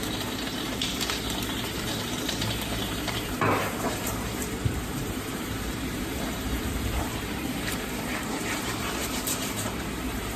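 Pan sauce of chicken broth, brown sugar and soy sauce simmering in a skillet while a silicone spatula stirs through it, with a single sharp knock about three seconds in.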